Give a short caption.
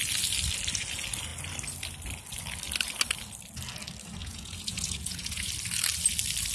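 Splash-pad fountain jets spraying up from ground nozzles and spattering on wet pavement.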